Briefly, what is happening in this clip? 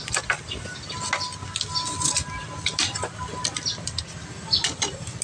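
Wood fire crackling under a cooking pot: scattered sharp crackles and pops at irregular intervals.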